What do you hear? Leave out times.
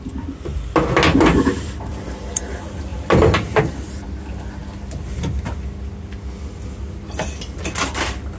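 Metal tools and copper pipe fittings being handled and set down, giving a string of sharp clinks and knocks.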